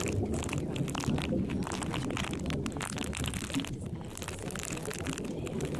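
Steady background ambience: dense, irregular crackling over a constant low rumble.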